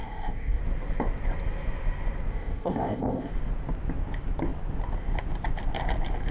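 Plastic shrink-wrap being picked at and peeled off a hard plastic DVD case: scattered light crinkles and clicks of handling, with a louder crackle about two and a half seconds in.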